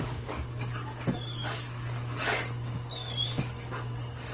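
Two short high-pitched squeaks, about two seconds apart, over a steady low hum.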